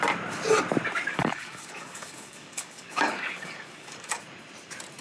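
A few scattered knocks and taps of wood being handled on a wooden workbench, several close together in the first second and a half and the loudest about three seconds in.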